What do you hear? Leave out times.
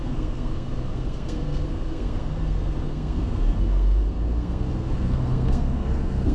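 Route bus travelling on the road, heard from inside the cabin: a steady low engine and road rumble, with a few sharp rattles.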